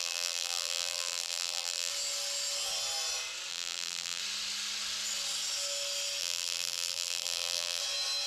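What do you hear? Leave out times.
Angle grinder working a quarter-inch steel U-channel.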